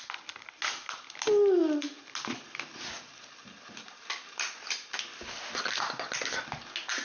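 Foil wrapper crinkling and hard plastic egg capsule clicking and knocking as it is handled. About a second in there is one short whine-like call falling in pitch.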